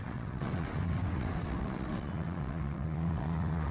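A steady low motor hum whose pitch steps up about halfway through.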